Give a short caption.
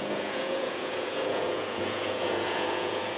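Band sawmill running and sawing a squared log.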